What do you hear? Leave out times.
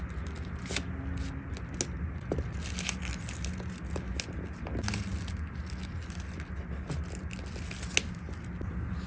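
A string of sharp, irregular small clicks and snips, with some crinkling, over a steady low hum; a few clicks stand out louder.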